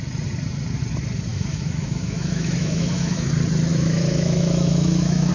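A motor engine running steadily with a low hum, growing louder about halfway through.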